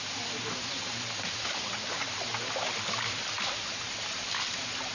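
Water scooped up and poured from a bowl over an elephant lying in a shallow river, with a string of short splashes over a steady rush of flowing water.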